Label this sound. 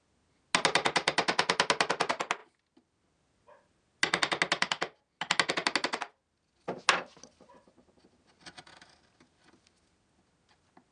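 chisel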